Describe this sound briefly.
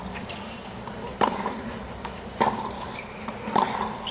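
Tennis ball struck by rackets back and forth in a hard-court rally.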